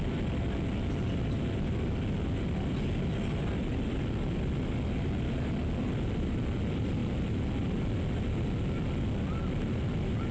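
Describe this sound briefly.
Steady, loud cabin noise of a Boeing 787-8 Dreamliner climbing out after takeoff: its jet engines and rushing air, heard from a window seat beside the engine.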